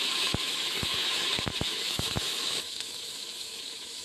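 Sliced eggplant sizzling in hot oil in a pot: a loud hiss with sharp crackling pops as the oil spits around the fresh slices. The hiss drops to a quieter sizzle about three seconds in.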